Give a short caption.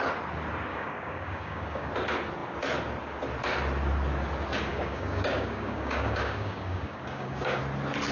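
Scattered knocks and clacks of a uPVC window sash frame being handled and fitted, plastic profile knocking against itself and the bench.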